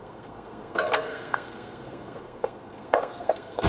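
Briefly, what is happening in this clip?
Metal tools and engine parts clinking against each other in a workshop.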